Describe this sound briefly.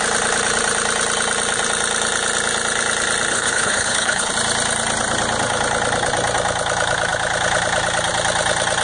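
2005 John Deere 3203 compact tractor's three-cylinder diesel engine idling steadily, heard close up with the hood open.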